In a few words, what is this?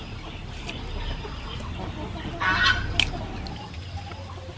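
chicken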